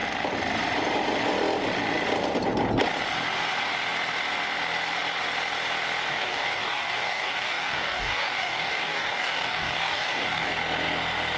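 Sawzall reciprocating saw cutting metal beside the clutch pedal to make clearance. It runs without a break, and its sound changes about two and a half seconds in.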